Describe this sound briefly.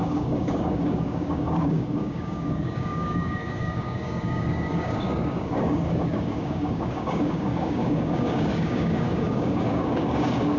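Tokyo Metro 17000 series train's Hitachi SiC-VVVF inverter and traction motors heard from inside the car over steady wheel-on-rail running noise.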